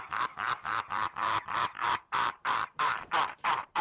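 A man laughing hard in a long, breathy run of 'ha' bursts, about three a second, cutting off near the end.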